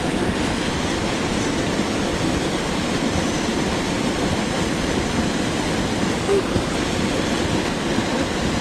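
Steady rush of white water pouring out of a spillway and churning in the channel below.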